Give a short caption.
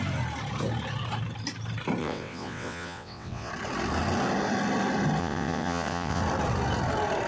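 Powertrac 434 DS Plus tractor's diesel engine running.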